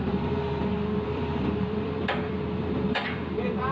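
Hitachi Zaxis 135 excavator's diesel engine running steadily, with two sharp metal knocks a little under a second apart, about two and three seconds in: sledgehammer blows on the boom. A short voice calls out near the end.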